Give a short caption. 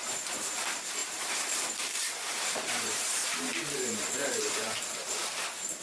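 Latex twisting balloons squeaking and rubbing against each other as they are twisted and tucked into a balloon figure. The squeaks come in short, wavering groups several times, over a steady rustle of rubber.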